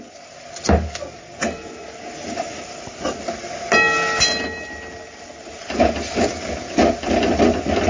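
Steel ladle stirring moringa leaves and dal badi in a non-stick kadai, with scattered taps and scrapes of the ladle against the pan. One clink rings briefly about three and a half seconds in, and the scraping and tapping grow busier near the end.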